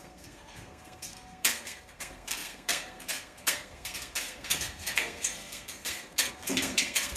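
Irregular sharp clicks and taps of a Rubygold macaw's beak and claws on its metal cage as it climbs onto the top, starting about one and a half seconds in at roughly two or three a second, with a heavier knock near the end.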